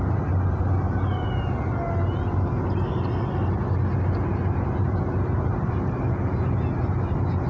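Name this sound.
helicopter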